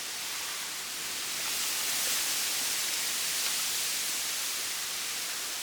stormy late afternoon, small pier, wind blows through reed, coot calls
the city, the country & me: june 13, 2015